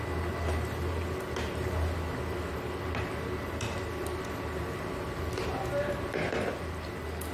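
A spatula stirring a thick, simmering curry in a metal pan: wet stirring sounds with scattered sharp knocks against the pan, the strongest about six seconds in. A steady low hum runs underneath.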